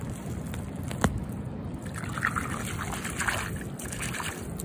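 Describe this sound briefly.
Hands working in shallow muddy paddy water, sloshing and trickling in short irregular bursts as freshly dug wild greens are swished about.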